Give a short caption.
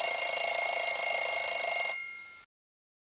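Mechanical twin-bell alarm clock ringing faintly, a fast metallic rattle of the hammer on the bells.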